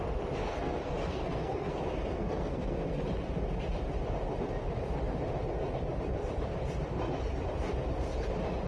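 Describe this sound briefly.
Ichibata Electric Railway electric train running at steady speed, heard from on board: a continuous rumble of wheels on rails with a few faint clicks.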